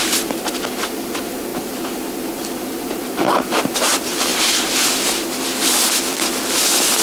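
Handling of a mesh bug net and nylon camping gear: scattered rustles and small clicks, with a louder cluster of rustling about three seconds in and more near the end.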